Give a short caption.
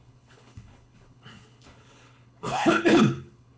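A man coughing.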